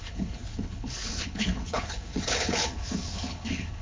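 Light clinks, knocks and rustles of small hard objects being handled, with one sharper click about two seconds in, over a steady low hum.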